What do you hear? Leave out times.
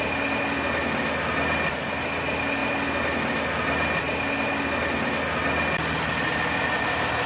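Ready-mix concrete truck's diesel engine idling steadily at close range.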